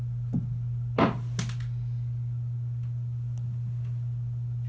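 A light knock, then one sharp thump about a second in and a smaller knock just after, over a steady low hum.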